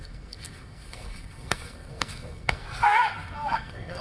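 Hammer throw in progress: four sharp knocks about half a second apart during the thrower's turns, then a loud yell about three seconds in, the loudest sound of the throw.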